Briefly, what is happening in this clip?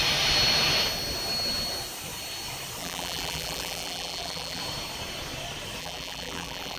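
Electric blower motor running steadily with a thin high whine and a rush of air, blowing through a hose to inflate a blue vinyl inflatable whale.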